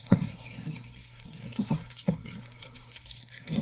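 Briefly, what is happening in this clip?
Hot water poured into glass canning jars of soup, with several short knocks from the jars and pouring vessel.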